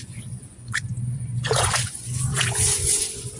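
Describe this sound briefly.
Water sloshing and splashing in irregular strokes among rice plants, over a steady low rumble.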